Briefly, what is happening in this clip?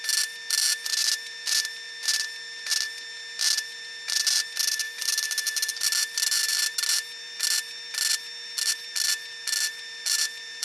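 MIG welder (Longevity MigWeld 140 with 0.030" wire and C25 gas) running a long bead on a mild-steel DOM roll cage tube: an unbroken sizzling crackle that surges and dips unevenly.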